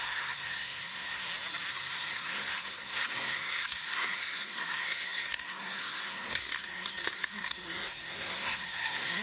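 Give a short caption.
Vintage pre-1990 motocross motorcycle engine heard on board at race pace, its pitch rising and falling constantly as the throttle opens and closes through the corners and straights.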